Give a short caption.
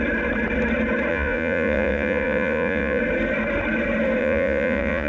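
Zero DSR electric motorcycle underway on a gravel road: a steady electric-drive whine made of several tones that waver slightly in pitch, over the rush of tyres on gravel.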